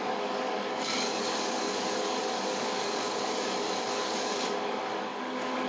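Distilled water streaming from a bottle-top volumetric dispenser into a glass test tube of ground wheat, a steady hiss that starts suddenly about a second in and stops about a second before the end, over a steady room hum.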